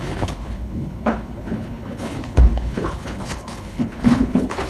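Soft handling noises of a cloth shoe dust bag being moved over a cardboard shoe box, with one dull thump about two and a half seconds in. Rustling picks up and grows busier near the end.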